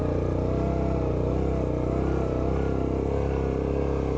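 Yamaha Grizzly 700 ATV's single-cylinder engine running steadily while the quad is under way, its pitch wavering slightly.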